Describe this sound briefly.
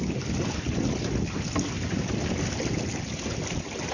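Wind buffeting the microphone in an uneven, gusting rumble on a small aluminium boat under way, with water rushing along the hull.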